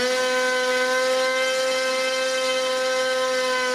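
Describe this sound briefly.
O.S. 49-PI single-rotor Wankel model engine running on a test stand.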